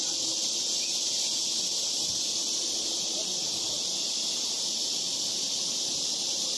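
Chorus of summer insects, a continuous high-pitched shrill buzz that holds at a steady level.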